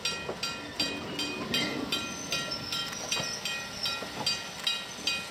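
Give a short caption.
English Electric electric multiple unit Dm 27 passing slowly, its wheels clicking over the rail joints.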